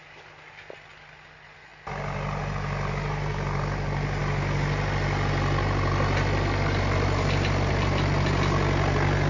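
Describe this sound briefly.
Old farm tractor's engine running steadily under load as it pulls a spring-tine cultivator through tilled soil.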